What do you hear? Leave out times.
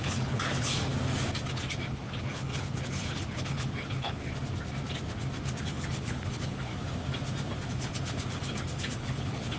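Paintbrush stroking polyurethane onto a wooden cabinet door: faint, scratchy brushing of bristles along the wood.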